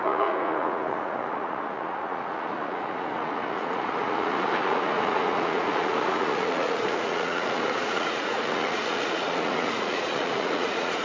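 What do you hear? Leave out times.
Amtrak Northeast Regional passenger train passing close by.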